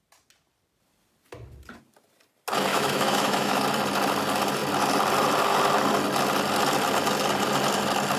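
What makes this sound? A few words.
drill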